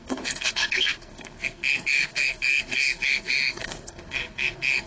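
Budgerigar chirping in a rapid series of short, harsh calls, about three or four a second, with a quick tumble of clicks and chirps near the start and a brief pause partway through.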